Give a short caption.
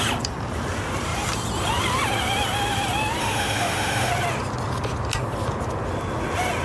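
Electric motor and geared drivetrain of a Traxxas TRX-4 RC crawler whining in short rising bursts as it is throttled on a climb.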